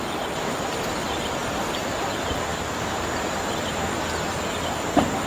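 Steady outdoor background noise with faint insects, and one brief short sound about four and a half seconds in.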